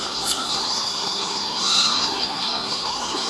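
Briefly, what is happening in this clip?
A mixed flock of waterbirds calling all at once: a dense, continuous chatter of many short, high chirps and whistles overlapping one another, with some lower calls among them.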